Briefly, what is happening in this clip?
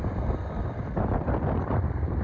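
Wind buffeting the microphone of a moving motorcycle, a dense gusty noise with the engine running underneath.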